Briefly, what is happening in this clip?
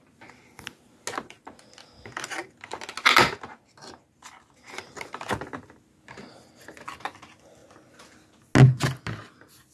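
A cardboard model-locomotive box and its clear plastic packaging being opened and handled: scattered knocks and clicks.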